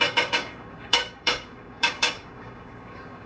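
A stirring utensil clicking against the side of a saucepan as a thick sauce is stirred, fast at first, about eight clicks a second, then a few single taps before it goes quiet.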